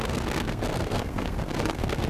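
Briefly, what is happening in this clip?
Steady road and wind noise from a car driving at highway speed, with wind buffeting the phone's microphone.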